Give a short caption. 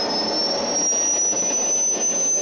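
Homemade small jet engine spun up by a hand-held starter: a thin whine climbs steadily in pitch throughout.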